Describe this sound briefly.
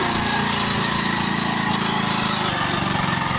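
The small engine of a Pagong (turtle tiller) walk-behind hand tractor runs steadily as the machine works through deep, waterlogged paddy mud. The sound shifts abruptly a few times between cuts.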